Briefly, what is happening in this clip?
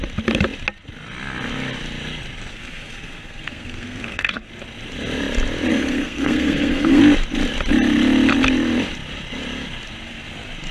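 Off-road dirt bike engine revving up and down with the throttle as the bike rides a rough trail. Now and then there is a sharp knock or clatter from the bike over bumps.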